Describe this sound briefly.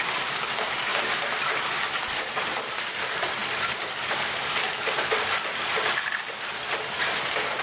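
Many small plastic balls clattering continuously through a large Lego Great Ball Contraption, dropping into Lego bins and rolling along plastic tracks, a dense, steady patter of tiny clicks.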